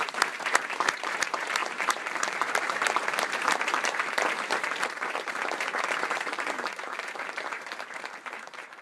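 Large audience applauding: dense, steady clapping that gradually tapers off near the end.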